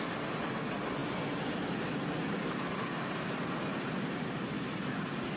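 Steady outdoor background noise, an even hiss with no distinct sounds standing out.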